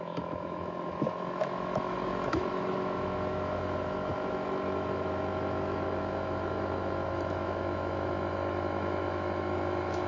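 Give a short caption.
ASUS X543UA laptop's cooling fan running with a steady jet-engine-like whine and hum.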